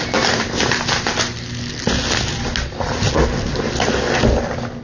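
Packing material crinkling and rustling in a box as hands dig through it, with scattered small clicks and taps.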